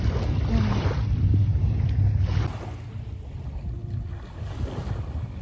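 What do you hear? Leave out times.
Wind buffeting the microphone over small waves washing at the shoreline.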